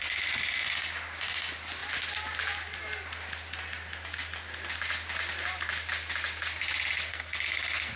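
Airsoft rifles firing in rapid full-auto bursts, a dry fast clicking. There is a burst of about a second at the start, scattered single shots in the middle, and two more bursts near the end.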